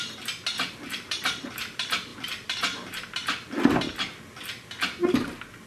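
Metal clinking and clanking as a hoisted Kubota three-cylinder diesel engine, hanging on straps, is guided down into a small car's engine bay: a run of sharp clinks, about three a second, with two heavier knocks in the second half.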